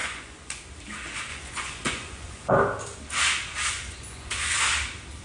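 Aluminium foil reacting in a copper sulphate and salt solution, fizzing in short hissing spurts a few times as the reaction starts to cook. A single sharp knock about two and a half seconds in is the loudest sound.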